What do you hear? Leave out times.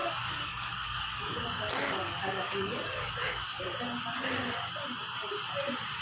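Muffled, indistinct voices under a steady hiss.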